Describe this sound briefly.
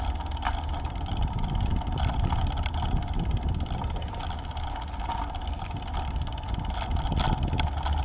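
Space Scooter rolling along pavement: a steady rumble from its wheels with wind on the microphone and scattered small clicks and rattles.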